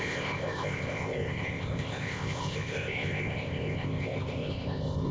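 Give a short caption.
Fishing boat's engine running steadily under the load of towing a disabled boat, with wake water rushing.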